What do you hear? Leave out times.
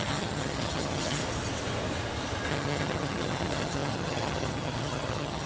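Double-stack intermodal freight train's well cars rolling past, a steady loud rush of steel wheels on the rails.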